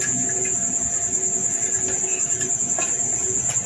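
Cricket trilling steadily in a high, fast pulse, with a few faint clicks as bare wire ends are twisted together by hand.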